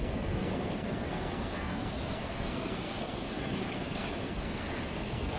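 Sea surf washing against breakwater rocks, with steady wind rumble on the microphone.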